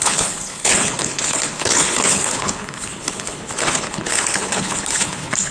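Clear plastic outer bag crinkling and rustling as it is cut open with scissors and the foil respirator pouch is slid out of it, with two sharp snaps about a half and one and a half seconds in.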